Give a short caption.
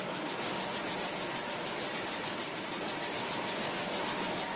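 Talay TSKF-7000 nut roasting machine running: a loud, continuous mechanical rattle with a fast, even clatter and a steady hum.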